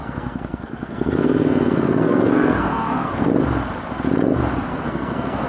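Royal Enfield Interceptor 650's parallel-twin engine through a Red Rooster slip-on exhaust. It rumbles low for about a second, then runs louder as it is revved, with two short throttle blips in the middle.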